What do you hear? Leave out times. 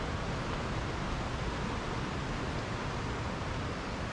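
Steady rushing of stream water, an even hiss with no distinct events.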